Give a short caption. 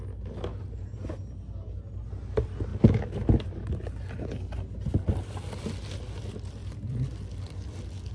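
Irregular knocks, clicks and rustles of objects being handled.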